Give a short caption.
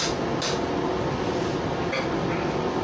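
A cooking utensil clinking against a square pan and a plate.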